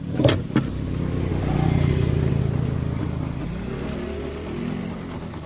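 A motor vehicle passing by, its engine rumble swelling and then fading over a few seconds. Two sharp clicks sound about half a second in.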